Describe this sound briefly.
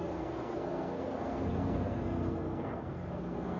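Diesel engine of a steel cargo barge running steadily under way at close range, its low drone stepping slightly in pitch, over the churn of its propeller wash.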